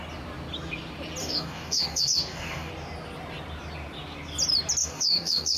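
Japanese white-eye singing: a short burst of quick, high, down-slurred notes about two seconds in, then a longer rapid run of the same notes starting near the end.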